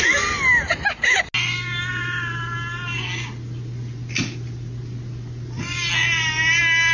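A cat yowling: a few short wavering cries, then two long drawn-out yowls of about two seconds each, over a steady low hum.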